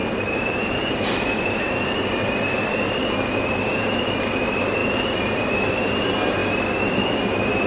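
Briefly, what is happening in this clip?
Car assembly-line factory floor noise.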